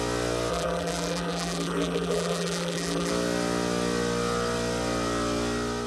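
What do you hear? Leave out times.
Refrigeration rack compressors running.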